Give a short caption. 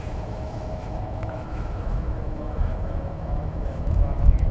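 Steady low rumble with a handful of sharp clicks and knocks scattered through it.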